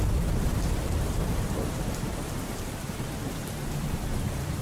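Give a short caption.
Steady heavy rain with thunder rumbling.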